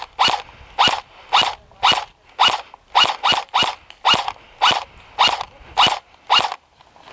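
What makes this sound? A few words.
footsteps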